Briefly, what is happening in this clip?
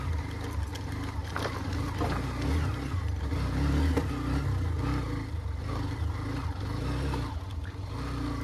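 Hero Xtreme 125R motorcycle's single-cylinder engine running, with scattered sharp clicks and knocks over it.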